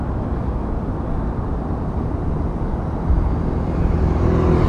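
Steady low rumble of wind and road noise on an action camera on a mountain bike climbing a paved road. From about three seconds in, a motor scooter's engine grows louder as it approaches.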